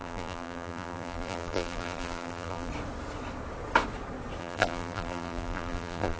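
About five short, sharp taps and clicks at uneven intervals, the loudest a little past the middle, as a Siamese kitten paws at and bites an animal-head mask, over a low room hum.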